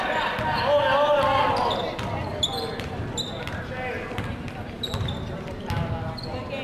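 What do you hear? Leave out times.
Basketball game sounds on a gym floor: a ball bouncing and sharp knocks, with crowd voices and shouts.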